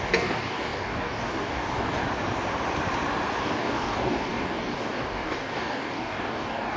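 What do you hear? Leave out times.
Steady road traffic noise from cars, cabs and buses passing on a city street.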